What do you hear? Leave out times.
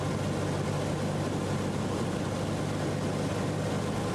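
Single-engine light aircraft's piston engine and propeller running with a steady drone during a landing approach.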